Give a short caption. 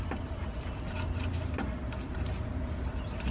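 Scattered light metallic clicks and ticks of hose-clamp pliers gripping and working a spring hose clamp on a transmission cooler line, over a steady low rumble.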